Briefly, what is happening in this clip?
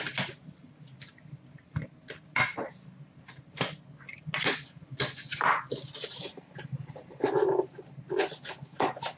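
Hands handling trading cards, plastic card cases and packaging: a faint string of short clicks, taps and rustles.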